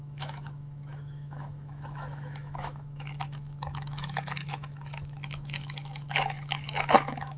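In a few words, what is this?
card packet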